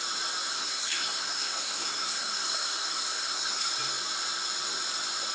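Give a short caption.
Steady hiss with a faint high whine running under it, and a few light clicks of a knife cutting a boiled egg on a board.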